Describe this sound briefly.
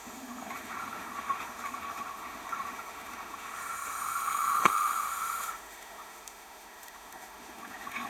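Scuba diver's regulator breathing underwater.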